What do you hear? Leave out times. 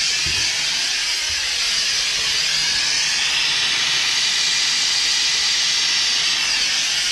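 Gas hand torch's blue flame hissing steadily as it heats copper pipe for soldering.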